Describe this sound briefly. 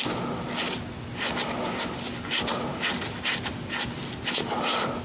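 Trading cards slid one past another as a fanned hand is flipped through.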